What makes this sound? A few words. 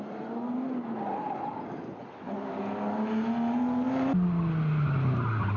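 rally car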